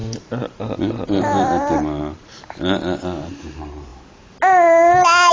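A baby babbling. From about four and a half seconds in she gives loud, drawn-out vowel sounds in a high voice that rise and fall. Before that, a man's low, soft voice talks.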